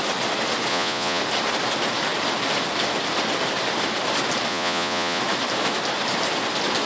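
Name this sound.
rain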